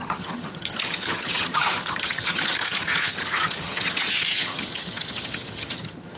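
Clear plastic protective film crinkling and crackling as it is peeled back off a diamond painting canvas's sticky glue layer. The crackles come irregularly over several seconds and die away near the end.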